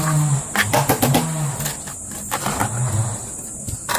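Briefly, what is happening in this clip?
Chunks of charcoal dropped by hand into a plastic bottle, clicking and clattering against the plastic and each other in scattered taps.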